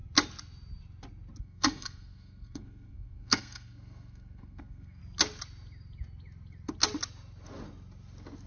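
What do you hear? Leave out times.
Harbor Freight staple gun firing staples through wire mesh into a wooden box.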